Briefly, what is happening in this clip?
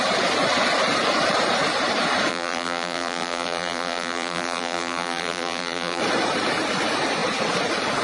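River floodwater rushing steadily over flooded ground, a constant even rush of water with no change in level.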